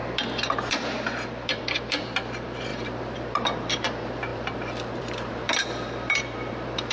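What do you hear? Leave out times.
Irregular metallic clicks and ticks, often two or three close together, from a hand wrench working the stud nuts that secure a street sweeper's pickup broom core to its broom motor assembly.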